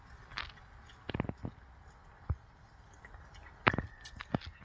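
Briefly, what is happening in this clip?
A cat biting and chewing through a pigeon carcass: irregular sharp crunches and clicks of bone and feathers.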